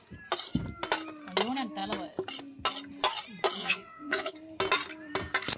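Metal spoon scraping and tapping on a ceramic plate, pushing chopped vegetables off into a bowl: a run of irregular sharp clinks, two or three a second.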